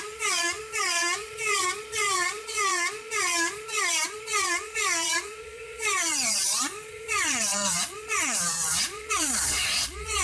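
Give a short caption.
Multibor Mini nail drill's handpiece motor starts and runs with a steady whine.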